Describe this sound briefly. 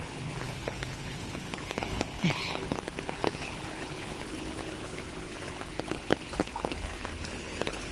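Rain falling on a fabric umbrella held overhead: many small, irregular drop ticks over a steady hiss of rain.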